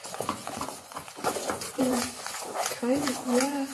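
Spoons scraping and clicking against clear plastic tubs while a stiff, powdery mix of cornstarch and baby lotion is stirred: a quick, uneven run of short scrapes.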